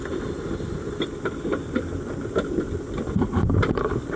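Small dive boat's engine idling steadily, with scattered knocks and clanks of gear. A louder cluster of thumps comes about three and a half seconds in.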